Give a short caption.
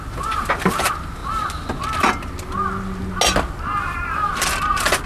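Camping gear being handled and set down.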